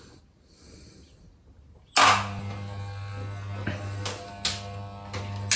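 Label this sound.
hair clippers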